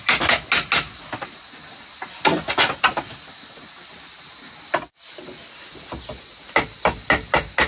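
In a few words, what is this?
hammering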